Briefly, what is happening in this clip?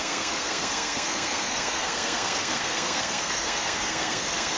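Steady rain falling on leaves and wet muddy ground: an even hiss with no breaks.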